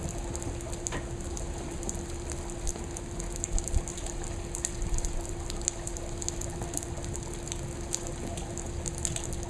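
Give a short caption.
Heavy monsoon rain falling steadily on a backyard pool and patio, with many sharp drops ticking close by. A steady low hum and a low rumble run underneath.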